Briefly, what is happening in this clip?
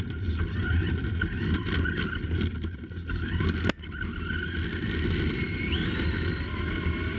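Tamiya Madcap RC car's electric motor whining and rising in pitch each time it accelerates, over a loud, steady rumble of tyres and chassis on the road surface. It is heard up close from a camera clamped to the car's bumper.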